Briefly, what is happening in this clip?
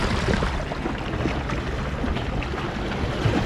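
Steady sea ambience at a shore rock: water washing against the rocks, with wind on the microphone.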